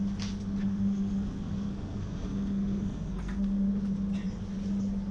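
Steady hum inside a passenger train carriage, a strong low drone with a broad rumble and hiss beneath it, and a few light clicks and knocks.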